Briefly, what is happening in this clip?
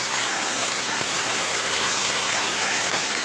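Heavy rain falling steadily on leafy vines and foliage.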